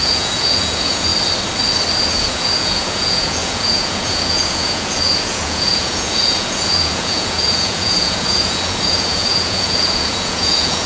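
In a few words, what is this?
cricket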